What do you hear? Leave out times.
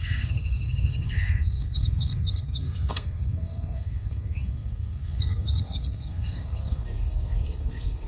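Birds calling around open water.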